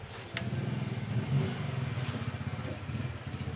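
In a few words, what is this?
engine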